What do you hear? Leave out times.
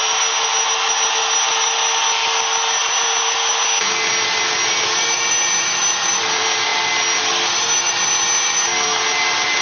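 A CNC machine's router spindle cutting slots in plywood, with a steady high whine that dips slightly in pitch now and then as the bit takes the cut. A shop vacuum runs alongside, drawing off the dust.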